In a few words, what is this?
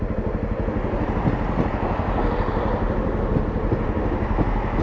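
motorcycle engine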